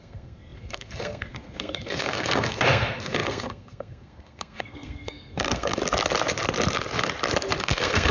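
Clear plastic packaging bag crinkling and rustling as it is handled, in a few short bursts and then louder and continuous over the last three seconds, with a few sharp clicks in between.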